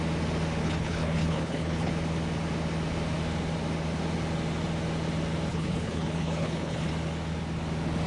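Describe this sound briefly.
Piper Arrow's four-cylinder piston engine and propeller droning steadily, heard from inside the cabin in flight, with a low, unchanging pitch and a constant rush of airflow noise.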